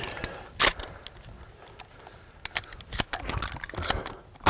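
A single sharp click about a second in, then faint handling noises. Right at the end comes the first shot from a pump-action 12-gauge shotgun fitted with a SilencerCo Salvo 12 suppressor, a sudden sharp report, the first of three rapid shots from the shoulder at thrown clays.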